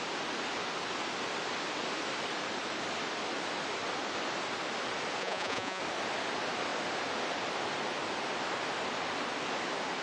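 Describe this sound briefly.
A woodland creek's waterfall and rapids running high after rain: a steady, full rush of white water over rocks.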